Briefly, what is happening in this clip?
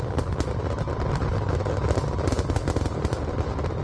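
Aerial fireworks display: a dense, continuous crackling and popping of many shells over a constant low booming rumble.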